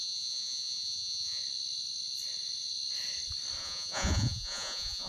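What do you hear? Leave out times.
Steady, high-pitched chorus of night insects trilling without a break.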